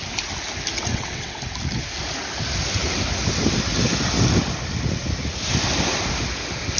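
Small sea waves breaking at the shoreline and washing up over sand and shell grit, the hiss of the wash swelling about two and a half seconds in and fading near six, with wind buffeting the microphone in low gusts.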